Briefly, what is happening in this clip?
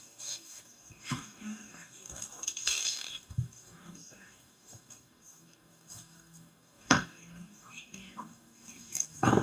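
Close-up eating sounds from a woman biting into and chewing a soft sub roll with vegetables: irregular wet chewing, mouth clicks and lip smacks.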